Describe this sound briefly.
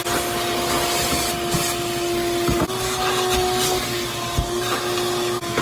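A few faint knocks.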